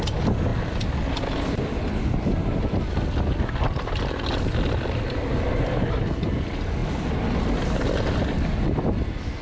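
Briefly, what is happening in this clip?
Wind buffeting the camera microphone while a mountain bike rolls fast over hard-packed dirt, its knobby tyres running on the trail, with short knocks and rattles from the bike over bumps.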